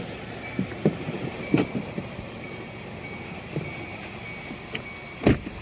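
Brent 882 grain cart unloading corn through its auger into a semi's grain trailer, with the John Deere 8430 tractor running. It is a steady rush of machinery and pouring grain, with scattered short knocks and one sharp knock about five and a half seconds in.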